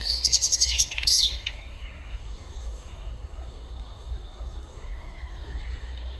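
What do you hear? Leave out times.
Birds singing in several short bursts of quick, high-pitched chirping, with pauses between phrases, over a faint steady low hum.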